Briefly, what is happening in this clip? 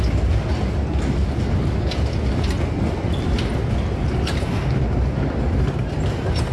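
Bumper cars running over a metal-plated floor: a steady, loud rumble of wheels on the plates, with occasional sharp clicks and knocks.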